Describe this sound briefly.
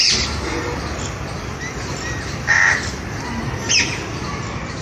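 Crows cawing.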